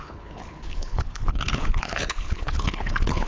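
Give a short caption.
English Labrador retriever chewing raw meat noisily.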